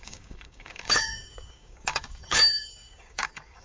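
Steel drop hammer of a dual-mass dynamic cone penetrometer striking the anvil three times, about one and a half seconds apart, driving the cone into the soil; each blow is a sharp metallic clang with a bell-like ring.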